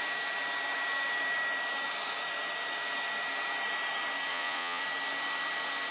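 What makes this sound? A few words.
hair dryer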